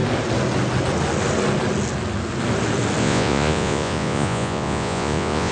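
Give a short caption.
Engines of several demolition derby cars running and revving together in a loud, steady din.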